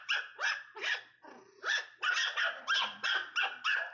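Miniature pinscher puppies yapping in quick, high-pitched barks, about three to four a second, with a short lull about one and a half seconds in. They are squabbling over a bone, one puppy angrily defending it.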